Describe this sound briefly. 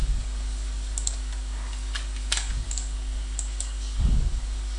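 Computer keyboard typing in scattered keystrokes and clicks, with a few soft low thumps and a steady low electrical hum underneath.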